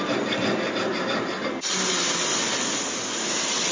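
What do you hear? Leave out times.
A jeweler's saw cuts through a small 9k gold screw post in quick, rhythmic strokes.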